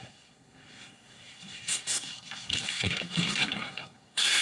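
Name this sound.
airbrush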